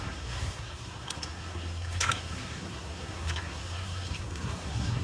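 Kitchen knife working raw pork on a round wooden chopping block: a few scattered light knocks and scrapes of the blade, the sharpest a little over two seconds in, over a low steady hum.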